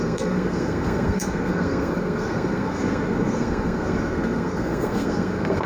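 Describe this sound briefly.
Electric hair clipper running with a steady hum.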